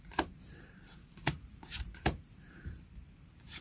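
Magic: The Gathering trading cards handled one at a time, slid off the front of a hand-held stack, with about six soft, sharp card clicks spread over the few seconds.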